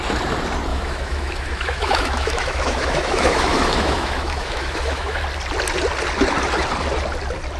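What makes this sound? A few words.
waves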